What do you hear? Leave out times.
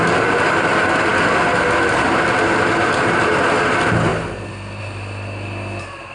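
Small metal lathe running with its chuck spinning.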